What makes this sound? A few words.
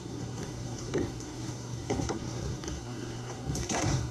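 knocks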